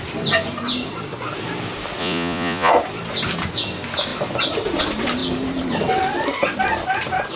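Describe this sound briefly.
Birds chirping in repeated runs of short, high, falling notes, with lower chicken-like clucking calls among them. A few sharp knocks are spread through.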